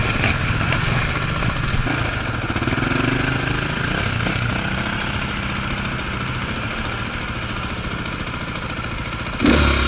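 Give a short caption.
KTM 450 four-stroke single-cylinder trail bike engine running at low, steady throttle.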